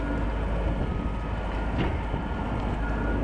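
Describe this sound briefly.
Heavy earthmoving equipment's diesel engine running steadily under load.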